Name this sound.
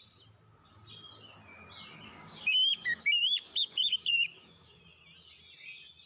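magpie-robin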